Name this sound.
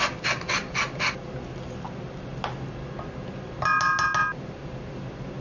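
knife chopping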